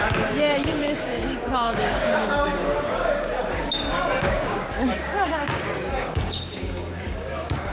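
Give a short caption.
Basketball bouncing on a hardwood gym floor, with players' voices, all echoing in a large hall.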